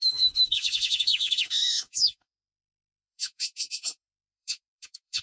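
Lined seedeater (Sporophila lineola) singing: a fast run of high, sharp notes lasting about two seconds that ends in a quick falling note, then after a pause shorter bursts of rapid notes.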